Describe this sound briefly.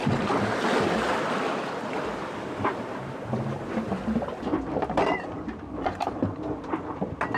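Ocean waves rushing and breaking along a sailboat's hull in rough seas, with wind, rising in surges as swells pass.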